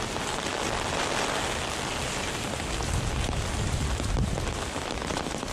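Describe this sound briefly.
Heavy rain pouring down and pattering on surfaces.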